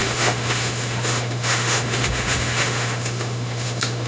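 Close-up eating sounds: soft, irregular mouth clicks and crackles of chewing, with one sharper click near the end, over a steady low hum.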